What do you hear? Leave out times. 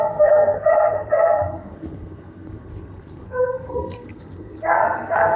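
A dog giving two runs of about six short, high-pitched yips each.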